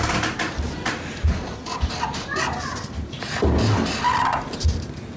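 Felt-tip marker scratching on paper in short colouring strokes, with hand and paper handling noise, a sharp knock about three and a half seconds in and a few soft thumps after it.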